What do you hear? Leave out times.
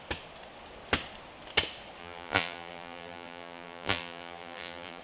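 A series of sharp knocks, about six strokes at uneven intervals, over a faint, steady, high buzz.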